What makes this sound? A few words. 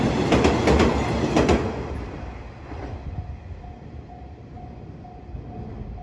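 level crossing bell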